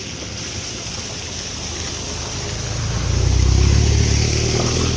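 A car passing close by on a muddy dirt road, its engine and tyres a low rumble that grows louder and comes closest a little over three seconds in.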